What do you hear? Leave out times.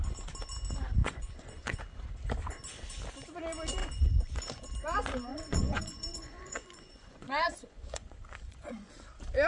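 Livestock bleating several times, wavering calls that come and go.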